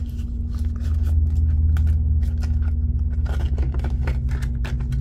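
Paper banknotes rustling and crinkling as they are handled and tucked into a plastic binder pocket, with quick small clicks and scrapes of the pages being turned. A faint steady low hum runs underneath.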